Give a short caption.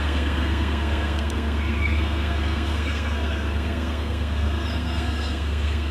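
Diesel engine of a DB V90 diesel-hydraulic shunting locomotive running with a loud, steady low drone, with a faint high tone here and there above it.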